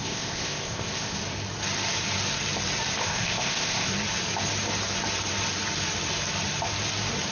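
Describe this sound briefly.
Sliced onions sizzling in hot oil in a non-stick pan, stirred with a wooden spatula that knocks and scrapes against the pan now and then.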